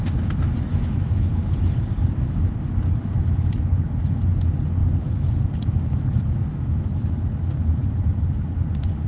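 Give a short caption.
Car engine running at low speed, heard from inside the cabin as a steady low rumble.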